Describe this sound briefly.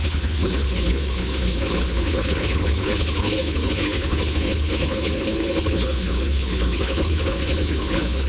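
Tuned VAZ car engine running hard at high revs on a chassis dynamometer.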